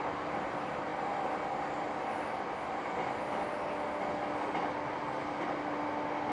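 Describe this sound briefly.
JR East E235-1000 series electric commuter train running at speed, heard from inside a passenger car: steady rolling noise with a constant hum.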